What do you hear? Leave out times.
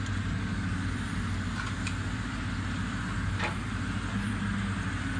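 Diesel engine of a demolition excavator running steadily under load, with a faint high hydraulic whine that wavers in pitch.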